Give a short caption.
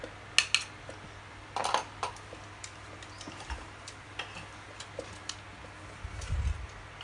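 Chopsticks and spoons clicking against plastic bowls and a metal hotpot while eating: scattered short clicks.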